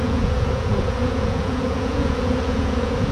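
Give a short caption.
Steady, dense buzzing of a honeybee swarm of thousands of bees in flight close around the microphone.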